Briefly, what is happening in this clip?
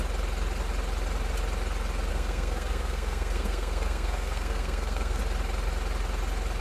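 Mitsubishi Fuso 4M50 four-cylinder common-rail turbodiesel idling steadily.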